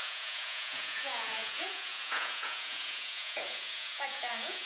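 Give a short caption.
Diced carrots and green vegetables stir-fried in hot oil in a wok: a steady sizzle, with the spatula scraping and knocking against the pan.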